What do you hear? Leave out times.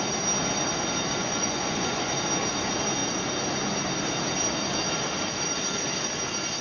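Chu-Kuang Express passenger carriages rolling into the station under braking, giving a high, steady, many-toned brake squeal over a low rumble of the train.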